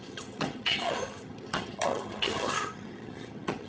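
A few sharp clicks or taps, spaced irregularly, with brief faint vocal sounds between them.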